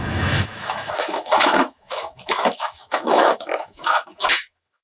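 Metal forks scraping and picking at pasta in aluminium foil takeout trays: a run of short scrapes and rustles, ending in a sharp clink about four and a half seconds in.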